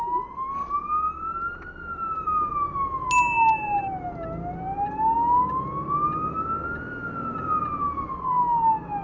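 Fire engine siren in a slow wail, its pitch rising and falling smoothly about every five seconds, over the steady rumble of the truck's engine as it drives on an emergency run. A short, high, steady beep sounds about three seconds in.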